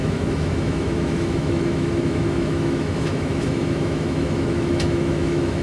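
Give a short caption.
Electric train running, heard from inside the driver's cab: a steady rumble with a hum of several steady tones.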